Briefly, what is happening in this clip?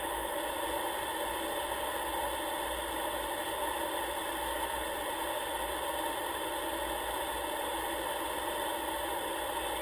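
Steady drone of a light propeller aircraft heard inside the cockpit: engine and propeller noise mixed with airflow.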